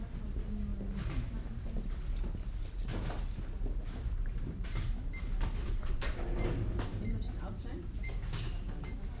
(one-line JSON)
{"title": "cologne, josef-haubricht hof, stadtbuecherei - cologne, josef-haubricht hof, stadtbuecherei", "date": "2008-06-01 09:42:00", "description": "soundmap: köln/ nrw\nzentrale stadtbücherei am josef haubricht hof - eingangshalle - ausleihe\nproject: social ambiences/ listen to the people - in & outdoor nearfield recordings", "latitude": "50.93", "longitude": "6.95", "altitude": "56", "timezone": "Europe/Berlin"}